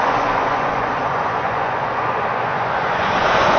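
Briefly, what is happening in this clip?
Highway traffic.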